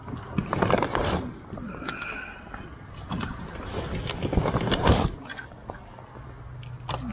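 Motorcycle luggage being unpacked by hand: a soft saddlebag's fabric and straps rustling and scraping, with a metal strap hook and a plastic gallon water jug knocking and crinkling. Irregular handling noise, heaviest about half a second in and again about halfway through.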